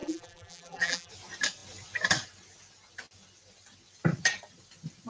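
A spatula stirring vegetables in a frying pan on a gas burner, with a handful of sharp clacks of the utensil against the pan over a light sizzle of frying.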